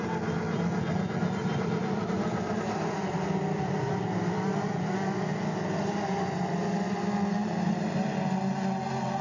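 Several autocross race car engines revving at a standing start and accelerating away together, a rising, overlapping engine note that carries on as the pack races off.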